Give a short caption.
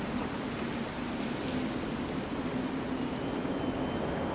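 Steady mountain wind rushing, a deep even noise with no gusting breaks.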